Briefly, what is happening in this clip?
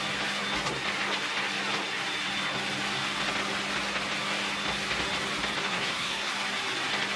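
High-velocity dog-grooming dryer blowing air through its corrugated hose onto a wet dog's coat during drying after a bath. The air rushes steadily and loudly over a constant low motor hum.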